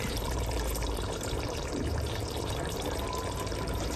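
Chicken gravy simmering in a large aluminium pot on the stove, a steady low sound of cooking liquid.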